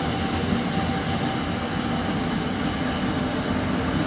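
NJ Transit ALP-46A electric locomotive and its passenger train rolling away along the track: a steady rush of wheel and running noise.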